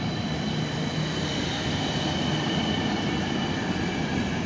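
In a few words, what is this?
passenger train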